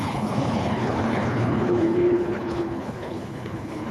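Freightliner Columbia tractor-trailer dump truck driving past: a steady diesel engine and tyre rumble that is loudest about two seconds in, with a brief steady hum, then fades as it moves away.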